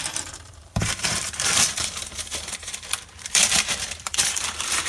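Plastic bag of LEGO minifigures crinkling as it is handled and pulled open, starting suddenly about a second in, with a loud sharp crackle about three and a half seconds in.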